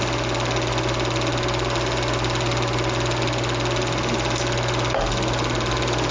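Super 8 film projector running: a steady mechanical whir over a constant low hum, with a single sharp click about five seconds in.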